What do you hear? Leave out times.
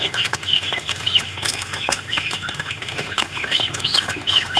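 A group of young francolins (teetar chicks) chirping and peeping almost without pause, with a few sharp clicks scattered through.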